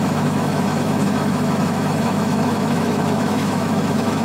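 Steady low hum with a faint hiss over it, unchanging throughout.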